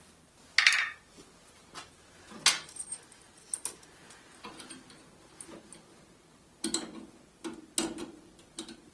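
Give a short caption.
Small metal parts clicking and tapping as a clevis pin and E-clip are handled and fitted to a throttle cable linkage: a scattered handful of light clicks.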